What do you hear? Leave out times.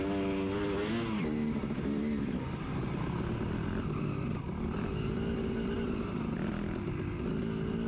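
Yamaha WR450F dirt bike's single-cylinder four-stroke engine under way on a trail, revving up and dropping back again and again, its pitch rising and falling with the throttle.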